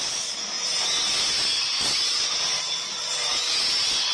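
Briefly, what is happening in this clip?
Handheld angle grinder cutting a marble slab: a steady, high-pitched whine over a hissing grind, with no break in the cut.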